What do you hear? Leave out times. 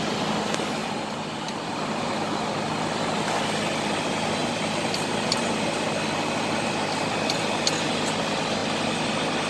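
2003 Goodman CPLE24-1A central air-conditioner condensing unit running: a steady low hum under the even rush of its condenser fan.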